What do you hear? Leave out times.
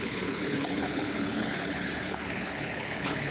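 Diesel engine of a JCB 3CX backhoe loader running steadily while its arm pulls at a shop's awning sign, with a few sharp knocks and scrapes.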